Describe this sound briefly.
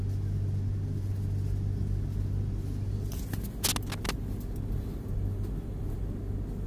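Steady low rumble and hum inside the air-conditioned executive chair car of the Tejas Express as the train pulls slowly out of the station.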